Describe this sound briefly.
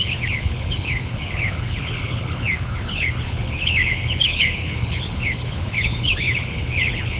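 Many small birds chirping in a dense, continuous chorus over a steady low rumble.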